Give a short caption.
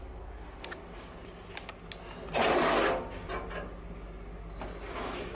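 1977 ZREMB traction elevator car travelling down and coming to a floor, with a steady low hum from the drive.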